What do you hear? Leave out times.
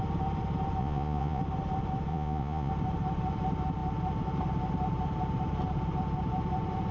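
Touring motorcycle running steadily at road speed.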